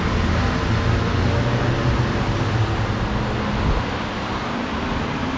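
A motor vehicle running in the street with steady traffic noise, a low engine hum that eases off about three and a half seconds in.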